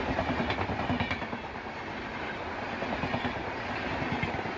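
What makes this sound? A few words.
train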